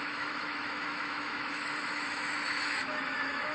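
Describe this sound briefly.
Hydraulic pump of a 1/14-scale RC Volvo excavator running steadily as the boom and bucket move: a constant tone with a hiss over it.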